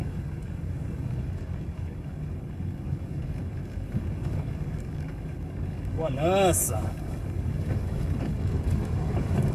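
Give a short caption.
Car driving on an unpaved, rutted dirt road, heard from inside the cabin: a steady low rumble of engine and tyres on the rough surface.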